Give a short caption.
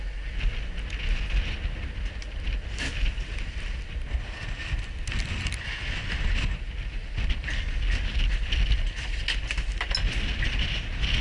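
Wind buffeting the microphone in a steady, uneven rumble, with a hiss of wind and choppy water behind it. A few short clicks and knocks from gear being handled come through.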